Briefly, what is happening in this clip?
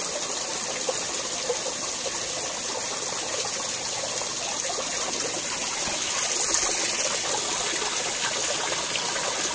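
Small stream of water trickling over rocks into a pool.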